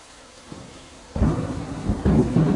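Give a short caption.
Thunderstorm.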